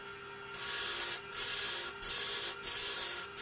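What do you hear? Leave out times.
Wood lathe spinning a segmented bowl blank while a gouge cuts its face: a loud, steady hiss of wood being sheared, with the lathe's steady hum underneath.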